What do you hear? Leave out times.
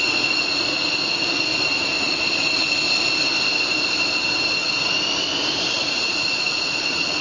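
F-16 Fighting Falcon's turbofan engine running on the ground with a loud, steady high-pitched whine over a rushing noise.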